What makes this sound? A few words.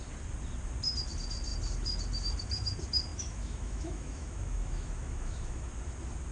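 dog whistle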